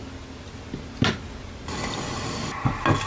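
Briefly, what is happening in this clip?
Kitchen knife cutting bell peppers on a wooden cutting board, with pieces dropped into a ceramic bowl.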